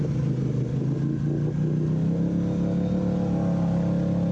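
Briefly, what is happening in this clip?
Polaris Sportsman 850 High Lifter's parallel-twin engine running at raised, steady revs as the quad churns through mud water.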